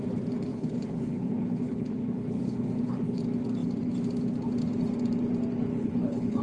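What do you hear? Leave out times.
Diesel railcar in motion heard from inside the passenger cabin.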